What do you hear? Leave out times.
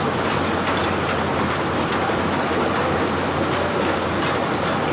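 Sawmill machinery running: a steady mechanical din over a constant low hum, with frequent clicks and clanks from the carriage and works.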